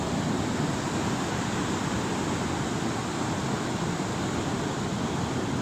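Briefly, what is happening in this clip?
Heavy, muddy river water rushing through the open gates of a barrage and churning below them, a loud, steady rush with no letup.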